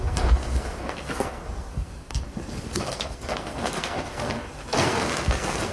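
Light knocks and clicks as things are handled and moved on wooden workshop shelves, then a steadier rustling from about four and a half seconds in.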